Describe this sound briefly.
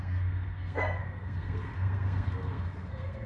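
Malinois puppies at play.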